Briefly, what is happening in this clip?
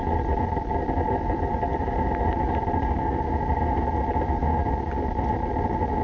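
Steady electric whine from the brushless motors of a handheld three-axis camera gimbal, holding two fixed pitches, over a low, even rumble of handling or wind on the camera's microphone.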